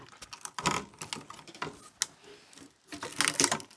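Channel lock pliers wrenching a transformer off a CRT monitor's circuit board: a run of sharp clicks and cracks, thinning out to a lull past the middle, then a fresh flurry near the end.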